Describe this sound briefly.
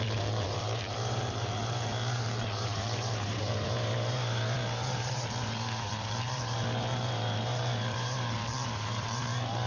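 Gas string trimmer running at high throttle while cutting grass.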